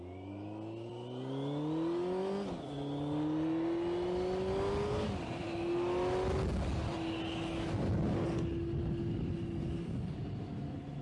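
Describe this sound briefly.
2000 Yamaha Fazer 600's inline-four engine, fitted with an aftermarket Micron exhaust, accelerating from a start.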